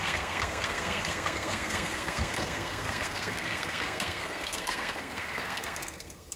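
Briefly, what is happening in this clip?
H0-scale model ICE train running along the track.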